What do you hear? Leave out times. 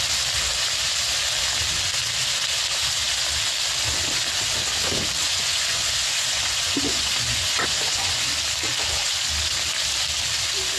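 Diced pork sizzling steadily in oil in a steel wok.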